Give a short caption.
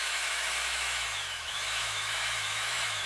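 Makita electric demolition hammer run at no load, its motor running steadily after a small shot of new grease on top of old, blackened grease.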